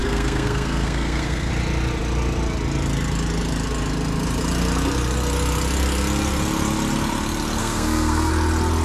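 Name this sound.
tuk-tuk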